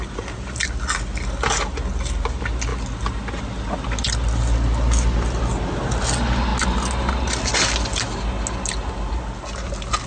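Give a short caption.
A person chewing fast food close to the microphone, with many small wet clicks and crunches scattered throughout, over a steady low rumble.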